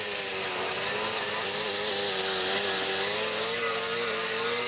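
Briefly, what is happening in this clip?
Air-powered die grinder with a wire wheel, running at a steady whine that wavers slightly as it scrubs with a bright hiss, stripping old rust and paint from a steel dashboard panel.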